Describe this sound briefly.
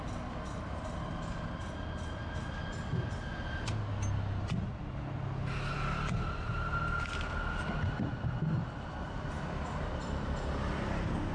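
Large knife cutting and trimming palmyra palm fruits, giving sharp knocks and clicks at irregular intervals, over a steady low rumble of road traffic.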